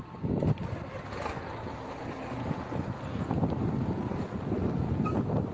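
Wind buffeting a phone's microphone while riding a bicycle, with vehicle noise beneath.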